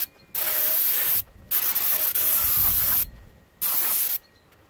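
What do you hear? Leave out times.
Compressed-air gravity-feed paint spray gun spraying top coat in about six trigger-pull bursts of hiss, with short pauses between them.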